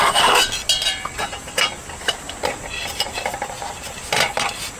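A brief rustle, then a few light clinks and sharp clicks of small hard objects being handled: one ringing clink about a second in and two quick clicks near the end.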